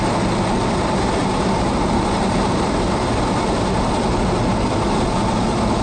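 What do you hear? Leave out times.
Steady engine hum and road noise heard inside a car's cabin as it cruises along a highway.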